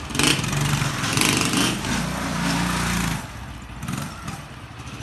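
Small step-through motorcycle engine revved up as the bike pulls away, running at high revs for about three seconds, then easing back to a lower, quieter run.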